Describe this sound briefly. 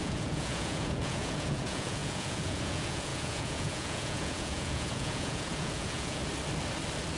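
Heavy rain hitting a car's windshield and roof, heard from inside the moving car: a loud, steady rush of water noise.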